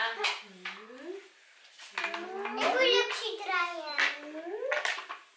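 A young child's voice babbling and calling out in wordless sounds that slide up and down in pitch, with a short pause about one and a half seconds in and a few light clicks.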